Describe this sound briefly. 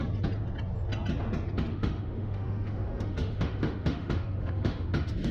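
Ratchet and socket working the bolts of a car's rear wheel hub knuckle.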